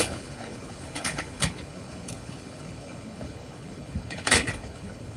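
Metal clinks and clanks at a wood-fired field kitchen trailer as the cook handles its pots and lids: a few sharp knocks spread through, the loudest cluster about four and a half seconds in, over a steady low hiss.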